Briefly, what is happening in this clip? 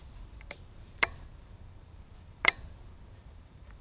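Three sharp clicks with a fainter one between them: cats' paws and claws striking a wooden door and floor during play-fighting.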